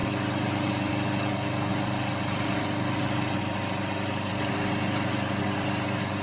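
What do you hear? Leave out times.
A few clicks and knocks.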